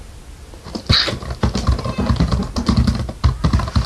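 Typing on a laptop keyboard: a run of light, irregular key clicks. One short sharp sound comes about a second in, just before the clicking starts.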